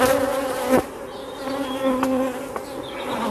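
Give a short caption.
Honeybees buzzing around an open hive, a steady hum that wavers in pitch as bees fly about.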